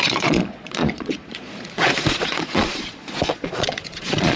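Keys jangling and a Ford pickup truck's door being unlatched and opened, followed by a series of clicks and knocks as someone gets into the cab.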